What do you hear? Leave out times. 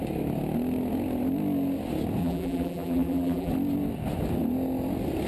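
KTM dirt bike engine running, heard from a camera on the bike and muffled, its pitch rising and falling with the throttle as it rides over slickrock.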